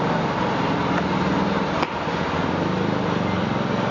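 Steady street traffic noise with an engine running nearby, a constant low hum, and a single sharp click about two seconds in.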